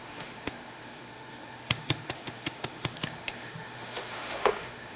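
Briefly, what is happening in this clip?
Dough being divided by hand on a work bench: scattered soft taps and scrapes.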